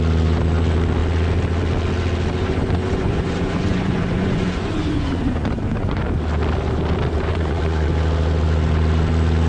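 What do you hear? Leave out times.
The Caterpillar 3406B diesel of a 1984 Peterbilt 362 cabover pulling at highway speed under load, a deep steady drone.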